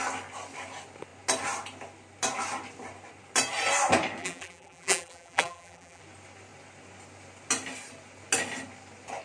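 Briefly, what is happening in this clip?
Metal spatula stirring a wet dal mixture in a steel kadai: irregular scrapes and clinks of metal on the pan, with a sizzle from the hot pan between strokes.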